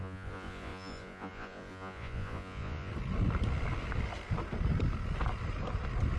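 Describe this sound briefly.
Mountain bike running fast down a rough trail: tyres rolling over dirt and rocks, with frequent knocks and rattles from the bike, and wind on the microphone.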